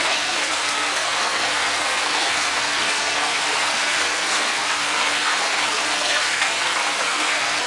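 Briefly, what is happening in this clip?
Man-made rock pool waterfall running steadily: water falling in thin streams off a rock ledge and splashing into the pool, with a steady even splashing hiss.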